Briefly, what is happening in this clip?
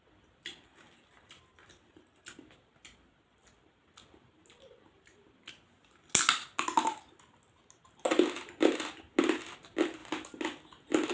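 Cooked crab shell cracking and crunching as the crab is eaten.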